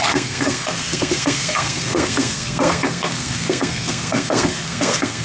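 Wooden spatula stirring and scraping chopped onions and spice powders around a kadhai, with oil sizzling underneath: the masala being fried in oil. Short irregular scrapes come a couple of times a second.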